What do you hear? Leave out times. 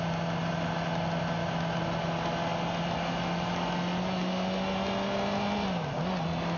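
Honda CB650F's inline-four engine running at a steady cruise on a winding road, its pitch creeping slowly upward.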